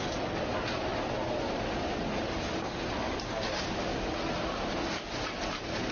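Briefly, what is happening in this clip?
Swordfish fish cakes deep-frying in large pans of hot oil, sizzling steadily, with metal and wooden utensils knocking and scraping against the pans.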